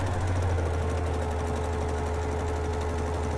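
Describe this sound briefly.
Domestic sewing machine running steadily at speed, stitching continuously during free-motion quilting.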